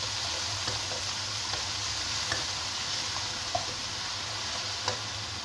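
Sauce-coated chicken, onion and chilies sizzling in a hot non-stick wok while a spatula stirs them, with a few light scrapes of the spatula against the pan.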